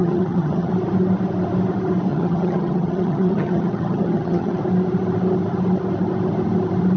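Marine diesel auxiliary engines running steadily in a ship's engine room: a loud constant drone with an unchanging low hum.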